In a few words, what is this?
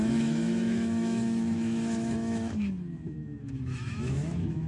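car engine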